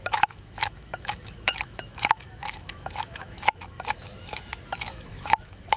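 Wooden spoon handle pounding and mashing peach chunks in a glass tumbler: irregular knocks of wood against the glass, about three or four a second, many with a short glassy ring.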